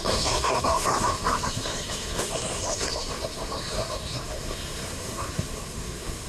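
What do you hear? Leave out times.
A dog panting faintly as it runs past close by.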